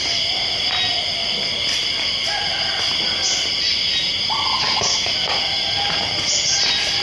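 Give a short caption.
A steady, high insect chorus drones throughout. Scattered sharp knocks come from a small ball being kicked and bouncing on the paving.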